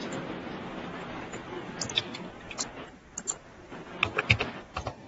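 Scattered clicks of a computer keyboard and mouse, faint, with a quick run of keystrokes about four seconds in, over a low hiss.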